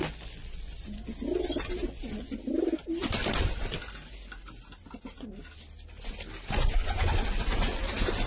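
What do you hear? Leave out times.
A loft flock of domestic pigeons cooing.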